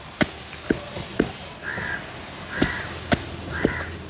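Wooden pestle pounding dates in a tall wooden mortar, a thud about every half second.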